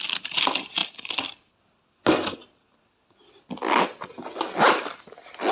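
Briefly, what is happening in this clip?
Hands handling a zippered hard-shell pencil case, markers and drawing pencils on a glass tabletop: two long stretches of rustling, scraping noise with scattered sharp clicks and taps as things are set down.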